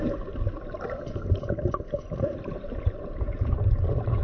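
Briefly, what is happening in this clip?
Muffled underwater sound: water movement and bubbling from scuba divers' regulator exhalations, over a steady, even hum.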